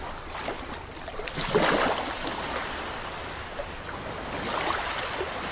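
Small sea waves washing in and out over a pebble beach, the water swirling and hissing over the stones in repeated surges.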